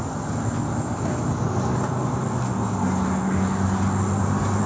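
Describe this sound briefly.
Insects buzzing in the trees.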